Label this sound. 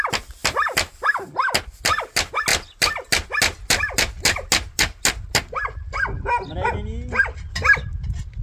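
dog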